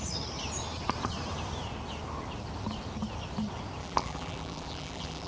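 Small birds chirping in short, high, curved notes that repeat every half second or so, over a steady low outdoor background rumble, with a couple of soft clicks.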